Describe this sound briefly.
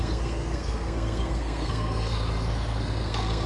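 Diesel engines of a JCB 3DX backhoe loader and a Mahindra 475 DI tractor running steadily.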